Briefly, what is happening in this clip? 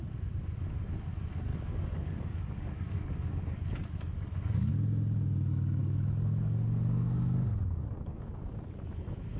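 Honda Shadow's V-twin engine running while the motorcycle is ridden.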